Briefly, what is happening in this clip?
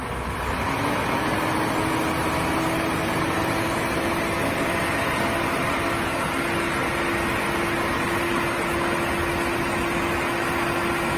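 Howo dump truck's diesel engine held at raised revs, with a steady whine, while it drives the hydraulic hoist that tips the dump body.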